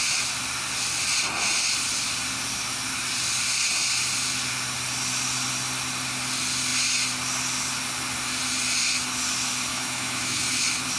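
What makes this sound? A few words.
airbrush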